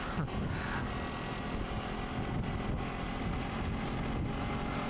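Kawasaki Ninja 250's parallel-twin engine running at road speed under heavy wind noise on the microphone.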